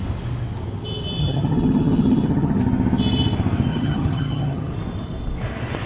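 A motorcycle passing by on the street, its engine swelling about one and a half seconds in, holding for a couple of seconds, then fading away.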